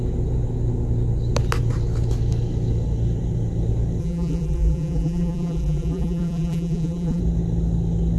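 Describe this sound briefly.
Diesel engine of a Mack front-loader garbage truck running steadily while its hydraulic lift arms work.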